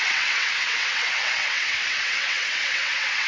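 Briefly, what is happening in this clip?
Rain-swollen creek rushing in a fast, foaming current: a steady hiss of whitewater.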